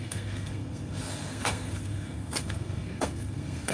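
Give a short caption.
Knife chopping on a cutting board.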